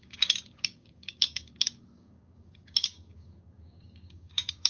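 Metal parts of a Polar Terminator centrifugal clutch clicking and clinking as they are handled and the clutch can is fitted back over the spider: a quick run of clicks in the first two seconds, one about three seconds in, and a few more near the end, over a faint low steady hum.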